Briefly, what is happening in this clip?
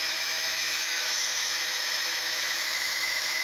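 Handheld angle grinder with an abrasive cut-off disc cutting through rusty steel angle iron: a steady, high-pitched whine whose tones shift as the disc bites into the metal.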